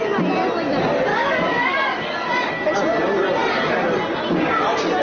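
Indistinct chatter of several people talking at once among the riders.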